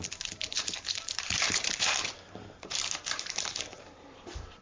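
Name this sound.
card pack wrapper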